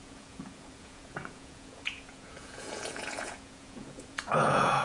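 Slurping udon broth straight from a bowl held to the mouth, in a few separate sips, with a louder breathy burst near the end.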